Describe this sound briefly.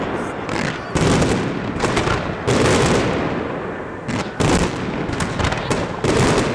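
A fireworks display going off in a dense barrage: aerial shells bursting in quick succession, loud sharp bangs following one after another, each trailing off briefly.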